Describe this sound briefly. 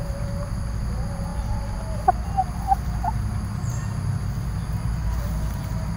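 Steady high-pitched insect chorus.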